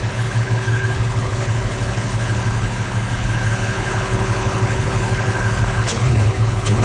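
Supercharged 1997 Mustang Cobra 4.6-litre DOHC V8, with a Kenne Bell 2.1L twin-screw blower and an open X-pipe exhaust, idling steadily under a thin high whine. It is blipped twice near the end, the revs rising and falling each time.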